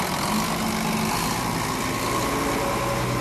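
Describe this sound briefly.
Heavy truck diesel engine idling with a steady hiss over it, the engine running to build air pressure so that a leak in the truck's compressed-air system can be found.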